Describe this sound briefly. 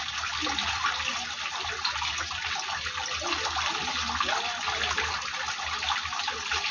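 Stone water-wall fountain of a small garden pond, water running down the ridged panel and spilling from spouts into the pool below, a steady splashing trickle.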